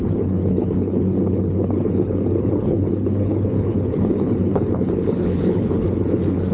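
A vehicle engine running at a steady speed: a constant low rumble with an unchanging hum.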